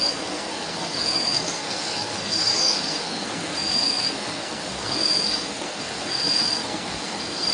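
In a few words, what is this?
animal call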